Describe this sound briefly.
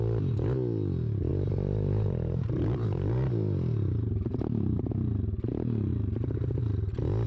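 Pit bike's small single-cylinder four-stroke engine revving under load while climbing a steep hill, its pitch rising and falling again and again as the throttle is worked.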